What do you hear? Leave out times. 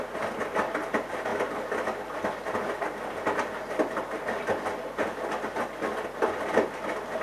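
Bosch Logixx WAS32461 washing machine drum turning through a wash tumble, the wet laundry falling and splashing inside it in a dense, irregular patter.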